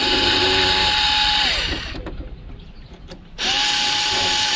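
Small cordless electric screwdriver backing out screws from a sewing machine's plastic base panel: a steady motor whine that winds down about one and a half seconds in, then a second run of a little over a second near the end.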